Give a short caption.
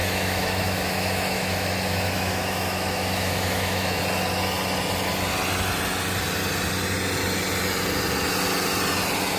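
Diesel engine of a Bobcat T190 compact track loader running steadily under load while it holds a large log up on its pallet forks, swelling in level a couple of times.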